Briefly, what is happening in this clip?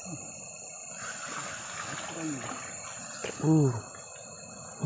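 Night-time crickets and insects trilling in one steady high tone.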